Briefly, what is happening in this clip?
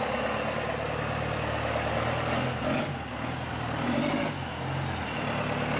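4BT Cummins four-cylinder turbo diesel in a Ford pickup running while the truck drives, its engine pitch rising and falling several times with throttle and gear changes.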